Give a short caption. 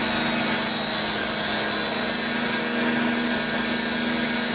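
CNC router's high-speed HSD electrospindle running under load while its cutter mills a curved workpiece: a steady high-pitched whine over a lower hum.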